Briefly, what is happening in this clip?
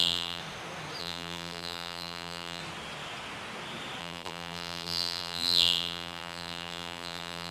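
A songbird singing.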